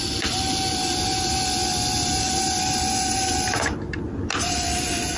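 Small electric gear motors of a 1/50 scale RC CAT D6K bulldozer model whining faintly and steadily as it drives and turns. There are a few sharp clicks, one about half a second in and a pair near the middle, and after them the whine carries on at a slightly lower pitch.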